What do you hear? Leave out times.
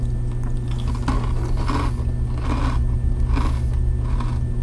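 A person chewing a dry, oven-baked aged-cheese bite.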